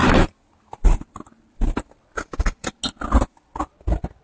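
Handling noise from a handheld phone held close: scattered soft clicks and rustles at irregular intervals, a little louder in the first half second.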